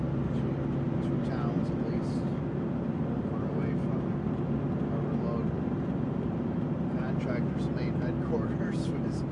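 Heavy truck's diesel engine running steadily under way, heard inside the cab as a constant low drone with a steady hum.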